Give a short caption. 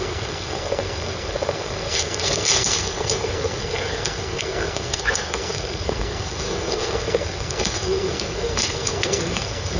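Dry twig crackling and clicking as it is waved and poked at a cat, about a dozen short, sharp clicks scattered through.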